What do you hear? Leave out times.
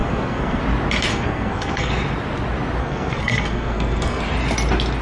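Plastic highlighter pens clicking and clacking against each other as they are picked up and gathered in a hand.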